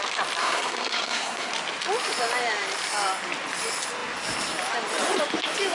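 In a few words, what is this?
breathing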